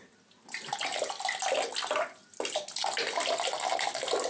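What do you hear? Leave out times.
A man urinating into a toilet bowl, the stream splashing into the water.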